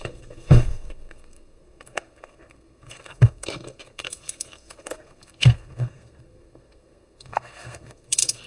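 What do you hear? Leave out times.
Plastic shrink-wrap being crinkled and torn off a cardboard box of gel polish, with a few sharp taps and knocks of the box being handled.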